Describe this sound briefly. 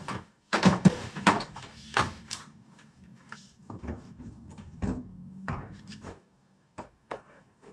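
Boxed Funko Pop figures being handled and set onto store shelves: irregular knocks and scrapes of cardboard boxes.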